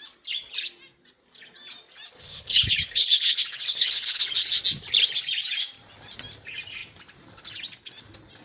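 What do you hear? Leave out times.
A flock of budgerigars chattering and warbling, many birds calling at once in fast, high twittering.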